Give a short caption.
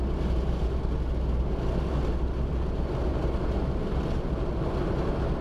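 Steady road and engine drone inside the cabin of a car travelling at highway speed: a deep, even rumble with tyre and wind noise over it.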